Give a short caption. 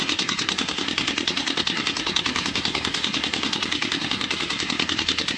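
Small boat engine running steadily under way, a rapid, even knocking close by.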